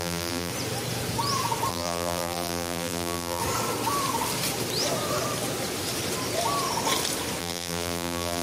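Background birdsong: one bird's short calls repeating every second or two, with brief rising chirps from another bird higher up.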